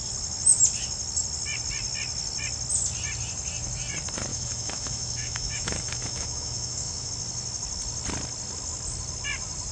Noyack, NY, USA - Feed the Birds
The birds are friendly, so I recorded them arriving and feeding out of my hands.